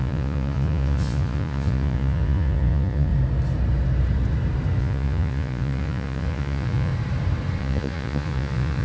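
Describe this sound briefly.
Steady low rumble of a car driving, heard from inside the cabin: engine and road noise, swelling a little and easing off as the car travels.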